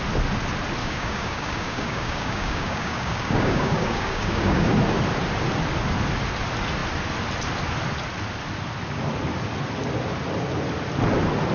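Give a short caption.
Thunderstorm: a steady rush of rain and wind.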